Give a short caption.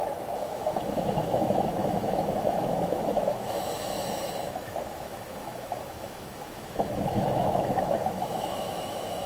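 Scuba diver breathing through a regulator underwater.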